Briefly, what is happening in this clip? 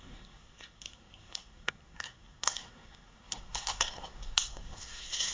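Handling noise from cardboard packaging and plastic wrap.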